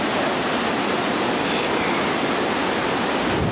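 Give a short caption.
Yosemite Falls in heavy spring flood: a steady rush of falling water and churning whitewater at the fall's base.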